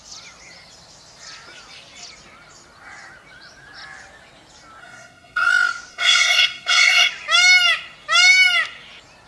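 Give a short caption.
Indian peafowl (peacock) calling loudly in two series of rising-and-falling calls.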